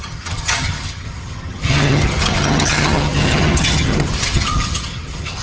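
Rustling and knocking handling noises, with a sharp click about half a second in and a dull thump around three and a half seconds in.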